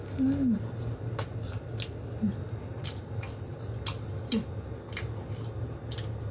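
Scattered crisp clicks and crackles as fingers break open a fried getuk ball, its crispy cassava crust cracking.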